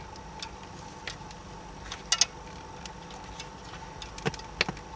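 Sharp plastic clicks and light rattles as the airbag module's wiring connectors are handled and clipped into place, with a loud double click a little over two seconds in and a quick run of clicks about four and a half seconds in.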